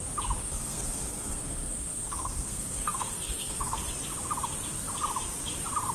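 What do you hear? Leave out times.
Forest ambience.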